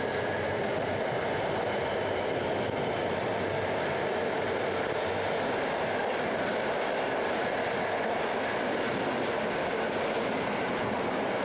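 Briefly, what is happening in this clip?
ČD class 460 electric multiple unit running at speed, heard from inside the carriage.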